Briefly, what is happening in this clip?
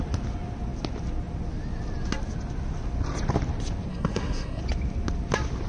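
Tennis rally on a hard court.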